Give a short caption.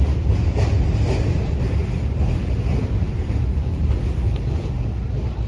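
New York City subway train running on the rails with a heavy low rumble.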